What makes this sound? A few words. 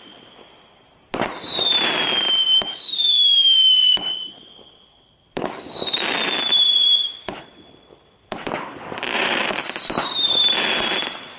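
firework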